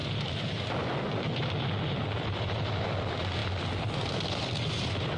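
Artillery barrage: shell explosions running together into a continuous heavy rumble, with no single blast standing out.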